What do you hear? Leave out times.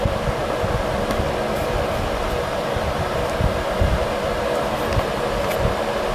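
A fan running with a steady whooshing hum, with low bumps from the handheld camera being moved.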